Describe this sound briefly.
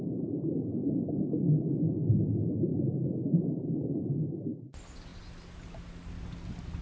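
Muffled underwater noise from a camera submerged in a river: a steady low rumble and gurgle of water, with everything above about 1 kHz cut off by the housing.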